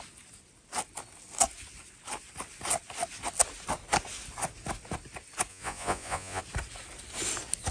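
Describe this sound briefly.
Footsteps crunching through dry leaf litter and twigs on a forest floor: a string of irregular sharp crackles and snaps.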